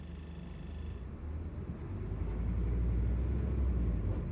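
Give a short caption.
Scania N230UD double-decker bus's diesel engine and road noise heard from inside the cabin while driving.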